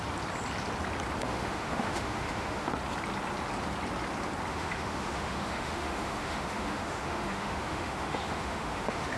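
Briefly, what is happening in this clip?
Steady outdoor hiss with a few scattered sharp ticks of water dripping from wet foliage after rain.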